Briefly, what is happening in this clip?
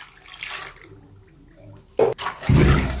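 Milk pouring from a jug into a pot of sugar, starch and flour.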